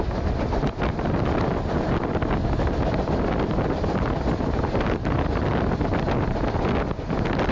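Loud wind buffeting the microphone aboard a moving passenger train, over the train's steady running noise.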